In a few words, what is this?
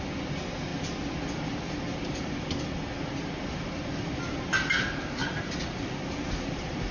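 tongs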